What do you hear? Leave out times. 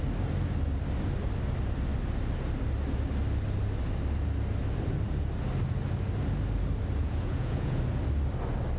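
Engine running with a steady low drone under a constant rush of wind and water noise.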